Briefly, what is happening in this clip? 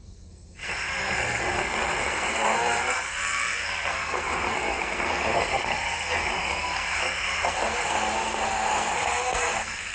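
Saker mini cordless electric chainsaw with a 4-inch bar and 20-volt battery, its chain cutting hard into a fallen pine log.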